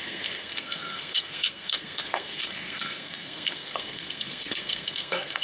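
Irregular sharp clicks and knocks, the three loudest close together about one and a half seconds in, with a brief pitched call near the end.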